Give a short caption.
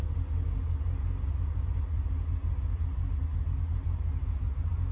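Fox-body Mustang's 5.0 (302) V8 with an aftermarket cam and full exhaust, idling steadily.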